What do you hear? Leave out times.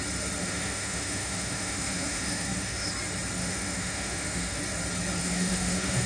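0 gauge model steam locomotive running slowly: a low steady hum under a constant hiss.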